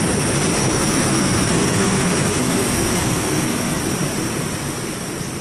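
Steady high-pitched chorus of crickets over a soft forest hiss, fading out over the second half.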